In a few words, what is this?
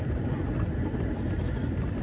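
subway train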